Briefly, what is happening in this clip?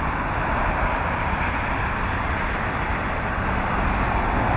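Distant jet airliner engines running: a steady rushing noise, with low wind rumble on the microphone underneath.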